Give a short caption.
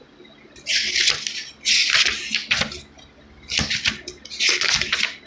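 Thin pages of a Bible dictionary being turned and flipped by hand.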